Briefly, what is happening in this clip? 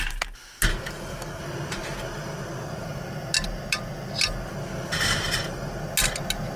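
Plastic food packaging being crinkled and torn open while marinated meat is handled with tongs, with scattered clicks of utensils.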